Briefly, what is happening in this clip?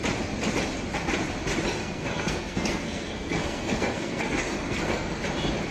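Bangladesh Railway intercity passenger coaches rolling past, a steady rumble with the wheels clicking over the rail joints.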